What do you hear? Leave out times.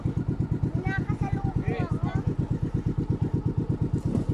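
Outrigger boat's engine running steadily under way, with a fast, even chugging beat.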